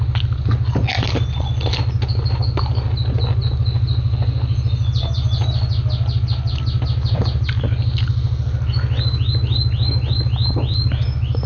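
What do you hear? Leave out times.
Close-up eating sounds of lotek with crackers: chewing.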